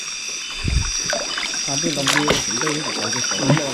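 Water sloshing and dripping around a small wooden boat on the water at night, with a few sharp knocks and splashes about halfway through. A steady high-pitched chorus of night insects runs underneath, and a low voice murmurs in the middle.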